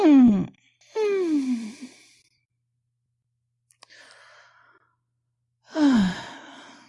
AS086508 joy
voice of user AS086508